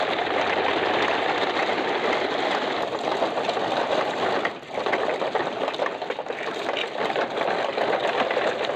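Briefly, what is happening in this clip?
Plastic toy dump trucks rolling over dirt and gravel, their wheels and loaded bodies giving a continuous crunching rattle that pauses briefly a few times.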